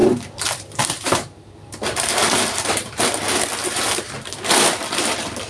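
Rustling and crunching of bags and packaging being handled and set down: several short bursts, a brief pause, then a longer stretch of rustling with another burst near the end.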